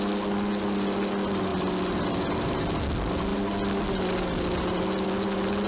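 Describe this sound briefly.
DJI Flame Wheel multicopter's electric motors and propellers running, heard close up from the craft itself: a steady multi-pitched hum that wavers up and down in pitch as the craft manoeuvres.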